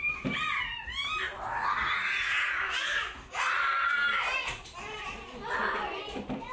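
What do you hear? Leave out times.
Young children squealing and shrieking in high, sliding voices, over and over, with no clear words.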